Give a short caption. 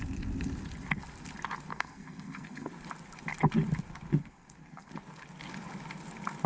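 Muffled underwater sound through a waterproof camera housing.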